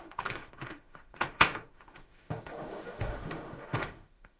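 Plastic clicks and knocks of a motorcycle helmet's clear visor being fitted back onto its side pivot mechanism, with a stretch of rubbing and a dull thump about three seconds in as it is pressed into place.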